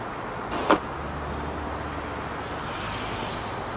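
A steady low background rumble, like traffic, with one sharp click about a second in: a brass trumpet mouthpiece being seated in the horn.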